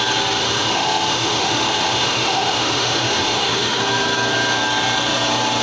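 Electric meat band saw running steadily, a constant machine whir with no pauses.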